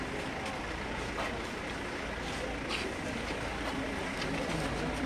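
Steady background noise of vehicles and an indistinct gathered crowd, with a few short clicks about three seconds in and near the end.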